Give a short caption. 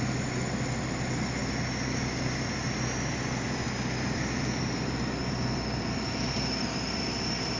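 Cabin noise of a Valentin Taifun 17E motorglider in flight: the steady drone of its piston engine and propeller, with a thin high whistle that wavers slightly in pitch.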